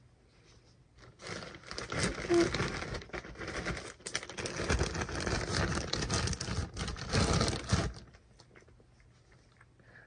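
Clear plastic bag crinkling and rustling as it is handled and opened, starting about a second in and dying away near the end.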